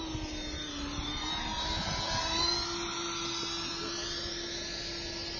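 Small camera drone's electric motors and propellers humming at a steady pitch that dips and rises slightly, with wind rumbling on the microphone.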